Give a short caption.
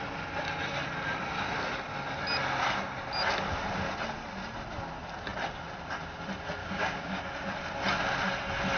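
Two UDI RC Venom remote-control racing boats running across the water, their small electric motors giving a steady whine.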